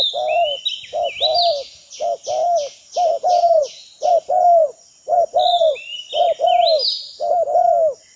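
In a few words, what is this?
dove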